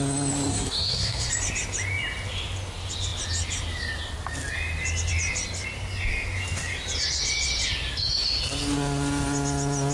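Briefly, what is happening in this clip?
Heath bumblebee queen buzzing in flight between dead-nettle flowers.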